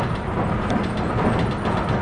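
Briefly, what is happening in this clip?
City bus engine running and road noise heard from inside the bus as it drives along a city street, a steady rumble with a faint humming engine tone.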